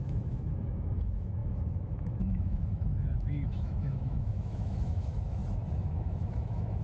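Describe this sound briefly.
Steady low rumble of a car driving slowly, heard from inside the cabin, its tyres running over a wooden bridge deck.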